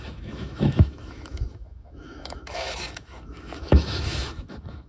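Hands handling a Canon Sure Shot 80 Tele plastic compact camera: fingers rubbing and scraping on its body, with a few light clicks and one sharp knock about three and a half seconds in.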